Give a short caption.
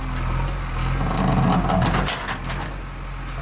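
JCB 3DX backhoe loader's diesel engine running steadily under hydraulic load while the backhoe digs.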